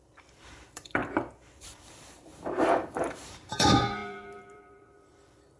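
Soft rustling of sugar and dish handling as a small ceramic ramekin is tipped over flour in a stainless-steel bowl, then, about three and a half seconds in, a single sharp clink of the dish against a hard surface that rings on for about a second.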